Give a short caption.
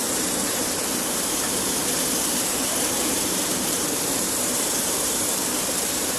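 Electric drive motors and mecanum wheels of a small 3D-printed robot car running with a steady whir as it drives sideways and diagonally across a tile floor.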